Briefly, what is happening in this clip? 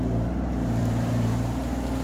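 Bobcat E35i mini excavator's diesel engine running under load while it digs and scrapes clay, its level swelling and easing as the work goes.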